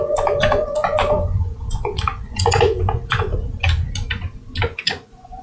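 Computer keyboard typing: faint, irregular clacks of individual keystrokes that stop near the end, over a faint steady hum.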